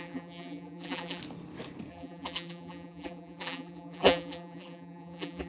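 Scattered small clicks and crackles, irregularly spaced, with one louder snap about four seconds in.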